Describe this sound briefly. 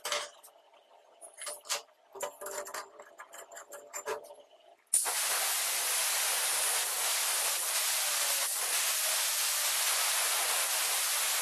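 Steel parts clicking and clinking as they are handled.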